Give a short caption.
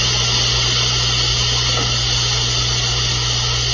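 Steady hiss with a low electrical hum on the mission-control audio feed, unchanging throughout.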